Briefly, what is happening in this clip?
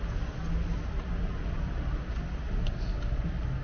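Shopping cart rolling over a store floor: a steady low rumble from its wheels, with a few light rattles.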